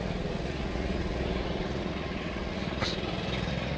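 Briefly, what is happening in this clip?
Small pump boat engine running steadily as it tows a floating cottage.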